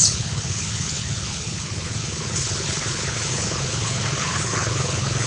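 A baby macaque gives one short, high-pitched squeal right at the start, over a steady low rumble that runs throughout.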